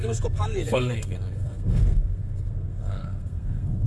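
Steady low drone of a car's engine and tyres heard from inside the cabin while driving on a highway, with a man's voice over it during the first second or so and a brief bump about two seconds in.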